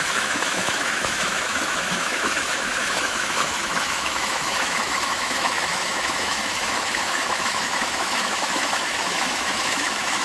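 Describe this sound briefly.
Ornamental fountain splashing steadily: several vertical water jets fall back into a concrete basin, and water spills over its rim onto rocks.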